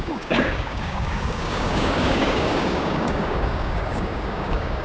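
Wind buffeting the microphone over small waves washing in the shallows, with a brief splash near the start from a hooked fish thrashing at the surface.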